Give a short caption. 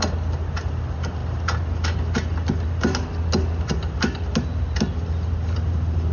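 Channel-lock pliers clicking against a metal lock nut as it is turned tight on a photocell fitting at a breaker panel.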